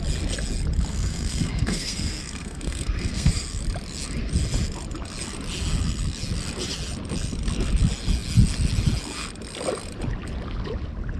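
Daiwa Fuego 3000 LT spinning reel being cranked while playing a hooked fish on a bent rod, with a low rumble of wind on the microphone that drops off about nine seconds in.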